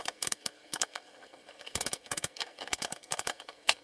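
Kitchen knife chopping zucchini into cubes on a cutting board: sharp taps, some single and some in quick runs of several strokes.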